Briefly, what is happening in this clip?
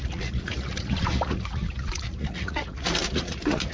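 Wind rumbling on the microphone in an open wooden boat, with scattered knocks and rustles as a fishing net and fish are handled on the planks.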